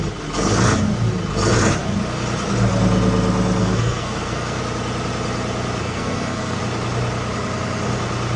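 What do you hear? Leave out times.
1975 Ford 550 backhoe's diesel engine running steadily as its front loader hydraulics are worked.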